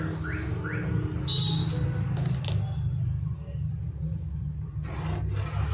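Handling sounds of a steel ruler and measuring tape on fabric: a click about two and a half seconds in, then a few short scraping strokes of tailor's chalk drawn along the ruler near the end, over a steady low hum.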